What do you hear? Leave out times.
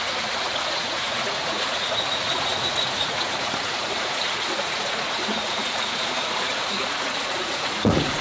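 Steady rushing of a stream.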